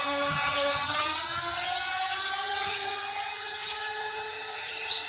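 Small handheld electric power tool running with a steady motor whine, its pitch climbing slightly about one and a half seconds in.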